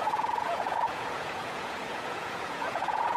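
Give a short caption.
An animal calling: two series of three or four short, rattling notes.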